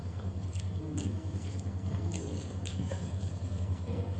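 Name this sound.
hand mixing food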